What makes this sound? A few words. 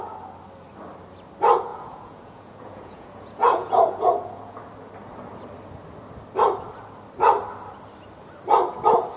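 dog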